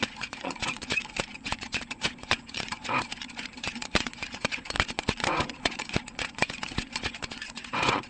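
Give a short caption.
Motorcycle roller chain running over the sprockets of a homemade screw jack as it is turned, a dense run of small metallic clicks and rattles over a steady hum.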